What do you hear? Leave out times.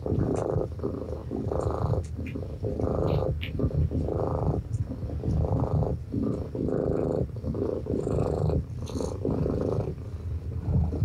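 Domestic cat purring while being petted.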